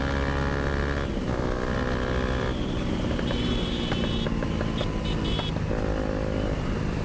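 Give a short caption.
Bajaj Pulsar NS200's single-cylinder engine accelerating through the gears: its exhaust note climbs in pitch, drops at each upshift, and climbs again.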